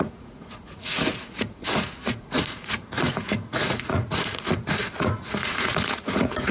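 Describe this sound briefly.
Iceberg slime handled by fingers.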